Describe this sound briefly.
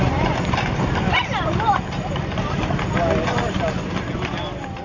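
Hooves of a four-abreast team of Clydesdale horses clip-clopping on a paved road, with people talking over it.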